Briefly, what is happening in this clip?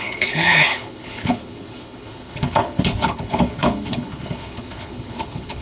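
Clicks and knocks of hands and tools working on the metal parts of a kitchen sink strainer basket drain during removal.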